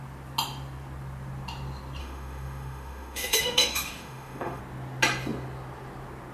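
A plate and cutlery clinking as they are handled and set down on a table: a few separate light clinks, with a quick cluster of them about three and a half seconds in and a last sharp one near five seconds. A low steady hum runs underneath.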